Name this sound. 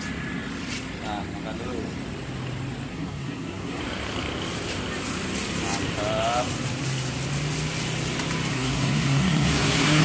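vehicle engine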